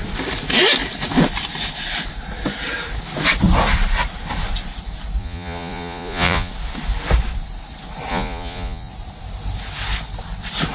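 An insect chirping in a steady high-pitched pulse, about two or three chirps a second, with a few scattered rustles and knocks over it.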